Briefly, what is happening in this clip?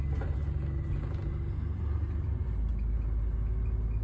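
Stagecoach double-decker bus running along the road, heard from the top deck.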